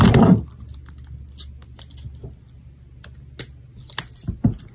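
Plastic Lego parts bags being handled: a brief crinkle at the start, then sparse light clicks and taps, two of them sharper about three and a half seconds in, and a little more crinkling near the end.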